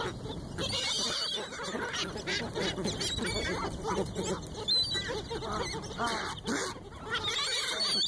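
Mixed flock of American white ibises, gulls and ducks calling over one another: many short overlapping calls, some high and whistled, with one sharp loud call about four and a half seconds in.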